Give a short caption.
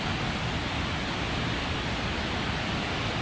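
Water pouring through the open spillway gates of Walayar Dam and rushing down the concrete face: a loud, steady roar of falling water.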